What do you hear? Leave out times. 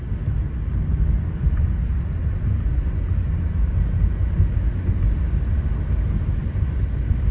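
Steady low rumble of a car driving, heard from inside the cabin: tyre and road noise with the engine running under it.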